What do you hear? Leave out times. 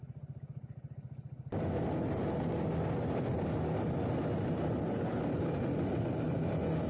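Motorcycle engine running steadily while riding.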